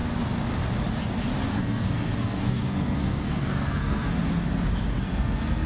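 Steady low rumble of city traffic.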